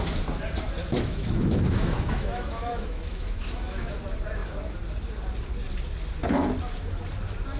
maybachufer, wochenmarkt, fischstand - marktaufbau, fischstand
09.09.2008 8:45
marktaufbau, fischstand, rollwagen fährt vorbei, mann säubert kisten und fische.
before opening, fish stand, man cleans boxes and fishes.